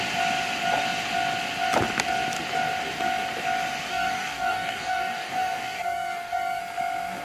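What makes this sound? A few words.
level crossing bell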